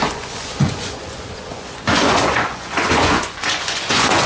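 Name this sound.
footsteps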